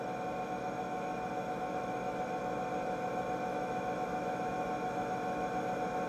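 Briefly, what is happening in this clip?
Airwindows Galactic2 reverb plugin with its Sustain set near full, its tail feeding back on itself into an endless drone of steady ringing tones that slowly swells louder.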